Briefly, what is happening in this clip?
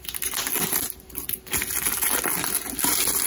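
Thin plastic shrink-wrap being picked at and torn off a deck of game cards: a few scattered crackles.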